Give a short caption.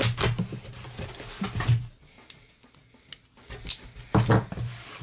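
Small folding knife scraping and slicing packing tape on a cardboard mailer, with cardboard rubbing and clicks from handling the box.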